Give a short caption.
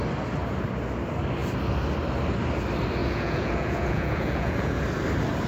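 Steady road-traffic noise from passing vehicles, heaviest in the low end and even throughout.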